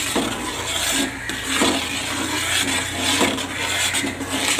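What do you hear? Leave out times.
A metal spoon stirring and scraping around a metal pot of jaggery syrup coming to the boil, with frequent scrapes and knocks against the pan over the hiss of the bubbling syrup.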